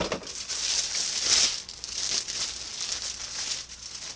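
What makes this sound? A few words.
plastic bag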